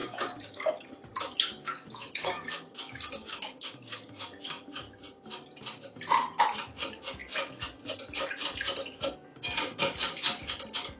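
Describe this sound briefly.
Wire whisk beating a liquid mix of eggs, melted butter and milk in a glass bowl: fast, steady clicking of the wires against the glass.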